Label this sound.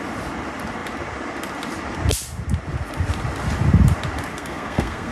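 bug zapper racket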